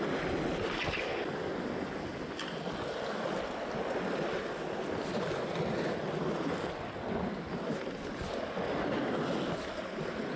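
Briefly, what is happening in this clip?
Sea waves washing and breaking against shore rocks, with wind buffeting the microphone.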